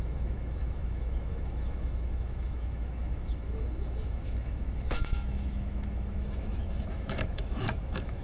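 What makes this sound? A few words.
air rifle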